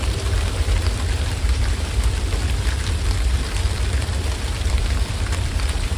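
Steady rain falling, with scattered drops ticking close by and a low rumble underneath.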